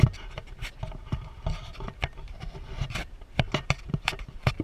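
Irregular clicks, knocks and rubbing of the camera being jostled close to the microphone as it is carried along at walking pace, with a sharp knock about a quarter second in.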